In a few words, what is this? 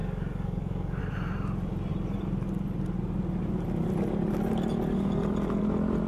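scooter engine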